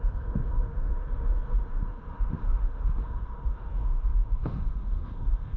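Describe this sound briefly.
Steady low rumble with wind buffeting the microphone, under a faint steady hum.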